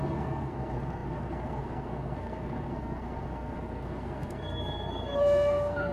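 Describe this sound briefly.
2001 MCI D4000 coach's Detroit Diesel Series 60 engine running steadily, heard from inside the bus.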